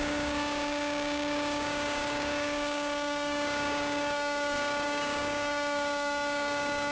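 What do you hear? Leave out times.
RC helicopter's engine and rotor running at a steady high-pitched whine.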